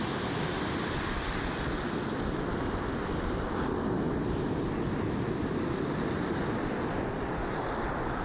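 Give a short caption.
Stormy Black Sea surf breaking and washing up over a pebble beach, the rush of water rising and falling with each wave.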